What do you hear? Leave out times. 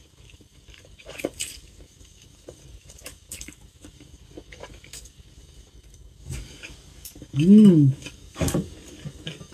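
A person chewing a mouthful of soft udon noodles, with faint wet mouth sounds and small clicks.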